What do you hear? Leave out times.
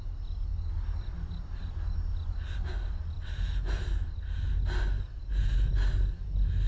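Horror-trailer soundtrack: a low rumbling drone swells slowly.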